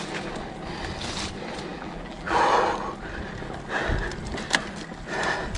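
Heavy breathing of a cyclist, three loud puffing exhales about a second and a half apart, over the rattling and clicking of a mountain bike rolling over a rough dirt trail.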